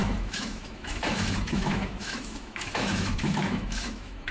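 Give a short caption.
Richpeace automatic surgical mask machine running: a fast run of mechanical clicks and clacks.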